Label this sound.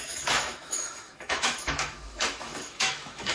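footsteps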